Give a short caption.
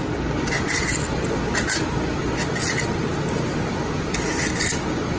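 Beaver Craft woodcarving gouge cutting shavings out of a pine spoon bowl.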